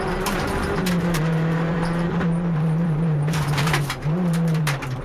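Renault Clio Williams rally car's 2.0-litre four-cylinder engine running hard at high revs under load, heard from inside the cabin. The pitch holds steady, dips briefly about a second in, then rises and falls quickly past four seconds, and a few sharp knocks come through over it.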